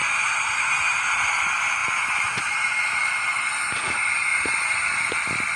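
Sound decoder in an Acme model of an FS E402B electric locomotive, playing through its small onboard speaker a steady rushing hiss sampled from a real E402 locomotive. The hiss comes on suddenly and holds at an even level.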